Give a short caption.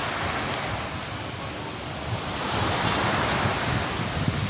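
Small sea waves breaking and washing up a sandy beach, the surf swelling and easing as each wave comes in, with wind buffeting the microphone.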